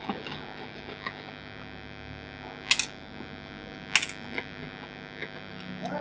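Screws being undone from a circuit board with a small screwdriver: faint scrapes and ticks over a steady electrical hum, with two sharp clicks about two and a half and four seconds in.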